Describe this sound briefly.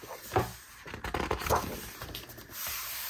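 Pages of a thick glossy photobook being turned and pressed flat by hand: paper rustling.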